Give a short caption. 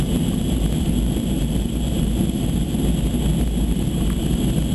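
Steady cabin roar of a Boeing 737-200 Advanced in descent: rushing airflow and its Pratt & Whitney JT8D turbofans, a loud low rumble with a faint high whine over it.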